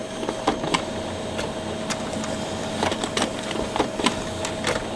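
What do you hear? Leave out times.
Printer printing: a steady whine with a run of clicks and clatters from the paper feed and print mechanism.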